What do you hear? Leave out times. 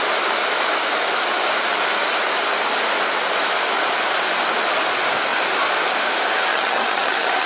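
Rapids of a rocky river in full flow, rushing loudly and evenly.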